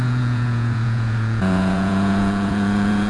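2018 Triumph Street Triple R 765's inline-three engine with a Yoshimura exhaust, running while the bike is ridden. Its note steps up in pitch about one and a half seconds in, then climbs slowly.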